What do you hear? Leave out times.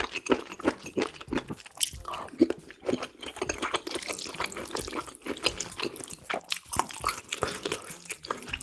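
Eating sounds of instant ramen noodles with napa cabbage kimchi.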